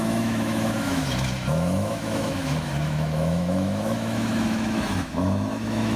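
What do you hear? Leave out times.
Diesel engine of a Tigercat 635 six-wheel grapple skidder running under load as it maneuvers, its engine speed dipping and climbing again several times.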